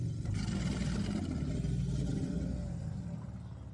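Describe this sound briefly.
Alligator bellowing.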